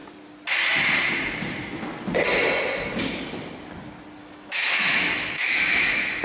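Foil blades striking each other four times, each sharp metallic clash ringing out and dying away slowly in the echo of a large hall.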